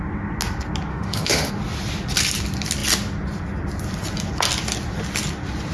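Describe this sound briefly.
Scissors snipping the tip of a plastic piping bag and the filled bag being handled.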